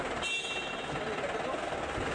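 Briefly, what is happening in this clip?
A Jeep's engine running under the overlapping chatter of a crowd, in an underground car park.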